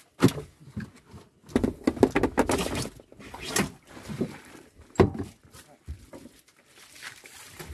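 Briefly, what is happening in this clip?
A run of irregular knocks and thumps, heavy and uneven.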